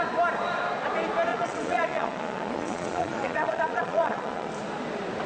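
Raised men's voices shouting, the kind of loud coaching calls heard from the side of a jiu-jitsu mat during a match.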